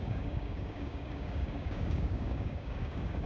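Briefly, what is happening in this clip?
Indian Railways ICF passenger coach running on the line: a steady rumble of wheels on rail with a low hum, broken by a few sharp clicks from the wheels.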